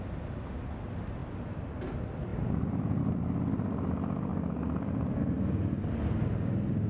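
City street traffic noise, a steady rumble of passing cars that grows louder about two seconds in and then holds.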